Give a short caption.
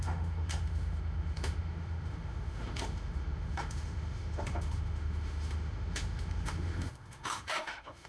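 Scattered clicks and knocks of cooking work, over a steady low rumble.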